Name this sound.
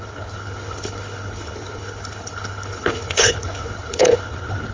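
scissors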